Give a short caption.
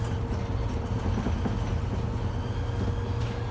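Cabin noise inside a moving MAN Lion's City bus.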